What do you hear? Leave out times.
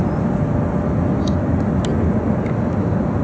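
Jet airliner engines running at a distance: a steady low rumble with a faint steady whine over it, and a few faint ticks.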